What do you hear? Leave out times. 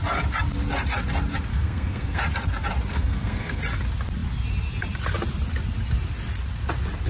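Hand scraper scraping caked-on, stuck grass clippings off the underside of a metal mower deck in quick, irregular strokes, over a steady low rumble.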